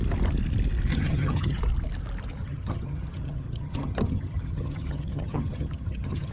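Water splashing and lapping against the side of a small fishing boat under a steady low wind rumble, with scattered light knocks and clicks.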